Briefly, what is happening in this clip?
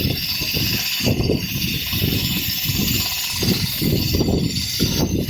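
Richpeace computerized non-stop sewing machine stitching a quilted panel: the sewing head runs with a fast, uneven stitching clatter over a steady high hiss.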